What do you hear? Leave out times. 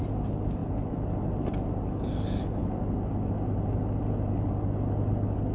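Steady low hum inside a car.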